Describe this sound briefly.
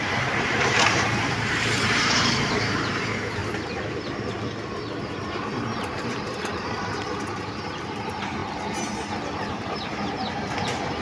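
Outdoor background noise with birds calling.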